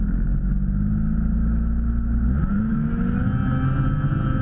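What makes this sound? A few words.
snowmobile engine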